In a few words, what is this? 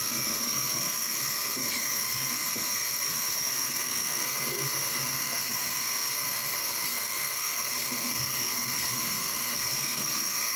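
faucet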